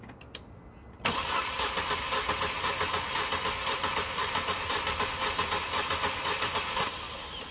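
Starter motor cranking the 1.4 petrol Z14XEP engine of a Vauxhall/Opel Astra with a steady, even beat, starting about a second in and stopping near the end. It is cranking for a compression test on cylinder 2, which shows no compression at all; the mechanic puts that down to a sticking valve.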